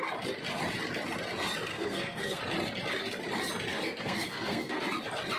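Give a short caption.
Rock crusher running with rock going through it: a continuous clatter and grinding of stone, full of small knocks.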